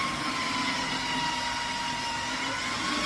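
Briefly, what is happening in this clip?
Electric squash grating machine running steadily as squash is pressed down its feed chute. Its motor whine sags in pitch and recovers several times, with a few light knocks.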